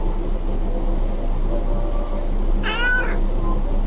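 A Maine Coon cat meows once, a short high call about three seconds in, over a steady low hum.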